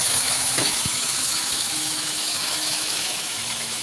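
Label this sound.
frying food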